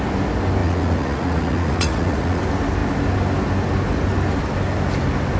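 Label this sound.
machine hum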